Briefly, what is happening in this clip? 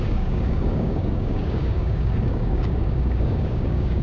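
Fishing boat's engine running steadily with wind buffeting the microphone. A handful of sharp ticks come at irregular intervals through it.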